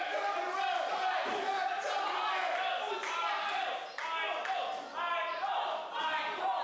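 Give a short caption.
Wrestlers' bodies hitting the wrestling ring's canvas, several sharp thuds spread through, over continual indistinct shouting voices.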